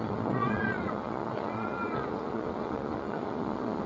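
Bird calling: a few drawn-out calls, each rising and then falling in pitch, in the first half, over steady outdoor background noise.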